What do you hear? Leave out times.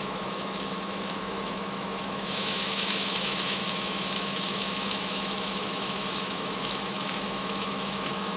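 Skewered chicken gilafi kebabs sizzling and crackling as they sear, nearly cooked through.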